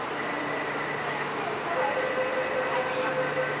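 Taipei MRT train running, heard from inside the carriage: a steady rumble and hiss with a high whine held throughout, joined by two more steady tones about halfway through.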